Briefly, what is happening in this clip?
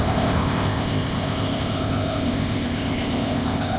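Kawasaki Brute Force 650 ATV's twin-cylinder engine running under varying throttle as the quad is ridden in tight circles on loose dirt.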